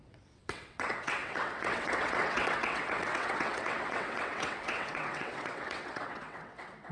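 Audience applauding. It starts suddenly about a second in and dies away near the end.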